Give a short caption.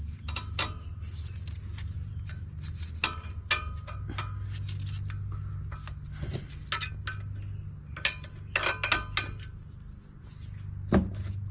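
Hand tools clinking on metal and a ratchet clicking in quick runs while the bolts of a car's front brake caliper bracket are tightened.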